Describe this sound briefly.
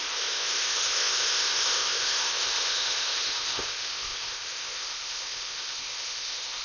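Food sizzling and frying in a hot pan: a steady hiss.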